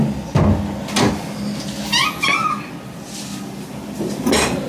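A quick run of short, high-pitched cat mews about two seconds in, between a few sharp knocks, the loudest about four and a half seconds in.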